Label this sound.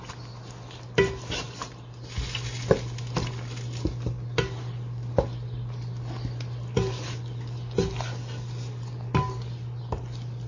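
fork and pot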